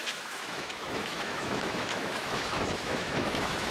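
Footsteps of hikers walking on a stony dirt path, a scatter of faint crunches and taps, over a low rumble that grows from about a second in.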